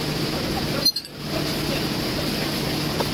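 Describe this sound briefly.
Steady hum of running workshop machinery.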